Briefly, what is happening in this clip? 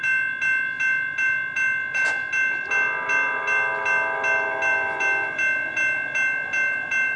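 Approaching commuter train's multi-chime air horn, a Nathan K5LA, sounding two long blasts.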